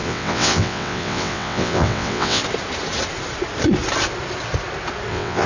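Footsteps of a person walking along a path: a handful of separate, fairly quiet steps. A brief falling voice sound comes about three and a half seconds in.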